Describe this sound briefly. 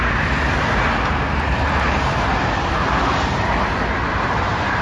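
Busy road traffic: cars, vans and buses passing close by in a steady stream, the noise swelling as each heavier vehicle goes past.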